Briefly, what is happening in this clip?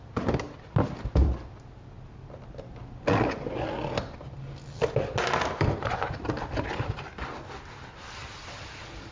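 A cardboard shipping box being unpacked on a wooden workbench: plastic wrap and packaging rustle and tear in irregular bursts, with a few knocks of the box on the wood.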